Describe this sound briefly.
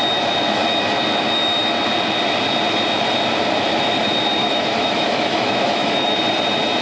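Airbus A330's twin turbofan engines running at idle as the airliner taxis in: a steady high whine over a constant rush of jet noise.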